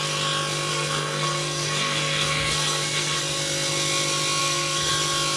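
Panasonic microwave oven running steadily: a constant electrical hum with several steady tones and a hiss from its fan, while a light bulb heats inside it.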